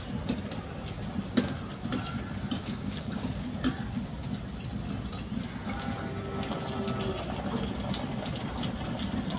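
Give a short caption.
Sugar-and-flour batter (chinir pitha) frying in hot oil in a steel wok.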